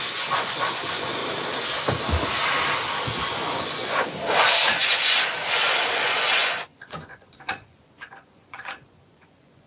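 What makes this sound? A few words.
compressed air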